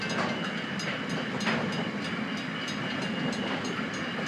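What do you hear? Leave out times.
Aurizon freight train's wagons rolling past across a level crossing.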